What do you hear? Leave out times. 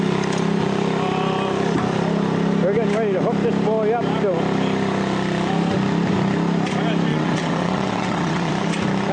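A large engine running steadily, a loud, even low drone, with people talking indistinctly over it a few times.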